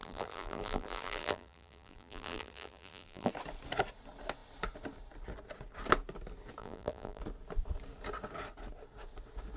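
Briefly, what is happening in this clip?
Plastic shrink-wrap and foil card packs crinkling and tearing as trading-card boxes are unwrapped and opened, mixed with irregular sharp taps and clicks of cardboard boxes being handled.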